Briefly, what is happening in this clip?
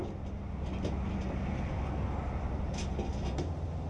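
Truck diesel engine idling steadily.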